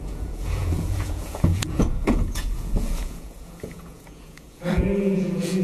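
1962 KONE traction elevator car travelling with a low rumble, then a cluster of clunks and clicks about one and a half seconds in as the car comes to a stop.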